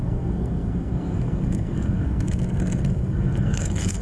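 A steady low rumble, with small sharp clicks and rattles that thicken into a cluster near the end, from handling a freshly landed fish and its lure on the pavement.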